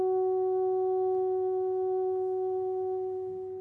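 A bassoon holding one long high note alone at a steady pitch, tapering off and stopping near the end.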